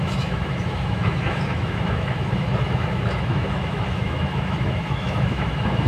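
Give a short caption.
Kobelco long-reach excavator's diesel engine running steadily as the machine travels on its crawler tracks, with scattered clanks and knocks over the low drone.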